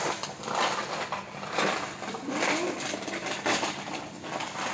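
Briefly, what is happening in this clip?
Clear plastic packaging wrap rustling and crinkling irregularly as a plastic chair's parts are unwrapped and handled, with a few sharp knocks of hard plastic.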